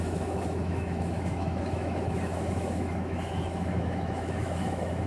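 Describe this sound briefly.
Concrete mixer truck's diesel engine running with a steady low hum while its drum turns and empties down the chute, with the rushing noise of the discharge over it.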